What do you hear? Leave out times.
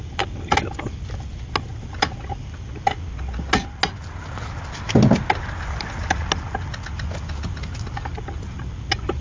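Loose steel parts of a hydraulic thumb being fitted to a mini excavator's stick, clinking and clanking.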